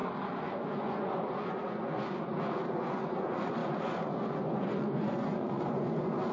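Jet noise from an RAF F-35B Lightning's single Pratt & Whitney F135 turbofan as the fighter flies its display. It is a steady, loud rush that grows slightly louder near the end.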